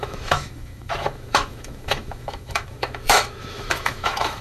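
Irregular plastic clicks and knocks as a pry tool works at the seam of a vintage alarm clock's plastic case while the clock is handled and turned, with the loudest knock a little past three seconds in and a little scraping after it.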